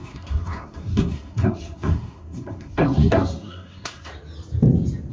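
Brief non-word voice sounds, with scattered knocks and taps at a table and a sharp hand clap about three and a half seconds in.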